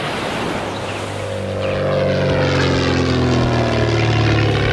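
A propeller-driven light aircraft flying past: its engine drone swells to a peak about three and a half seconds in and then begins to fade, the pitch sinking slightly as it passes.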